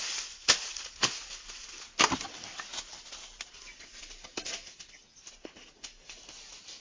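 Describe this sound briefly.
Dry twigs and branches snapping in irregular sharp cracks, with rustling of dry leaves and brush as undergrowth is pulled and pushed through.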